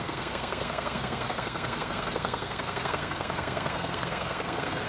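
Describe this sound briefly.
Pezzolato PTH500 tractor-driven wood chipper chewing through eucalyptus branches, a steady rattling, chopping noise over the Fiat 140-90 tractor's diesel engine working under load.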